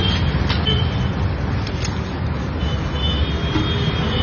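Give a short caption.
Outdoor street ambience: a steady low rumble of road traffic, with a few short, faint high chirps scattered through it.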